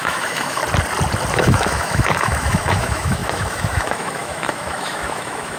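Footsteps crunching over the loose stones and gravel of a rocky streambed: irregular sharp clicks with some low thumps, most dense in the first half.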